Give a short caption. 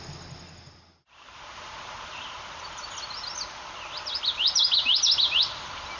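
Outdoor ambience with a steady high insect buzz and scattered bird chip notes.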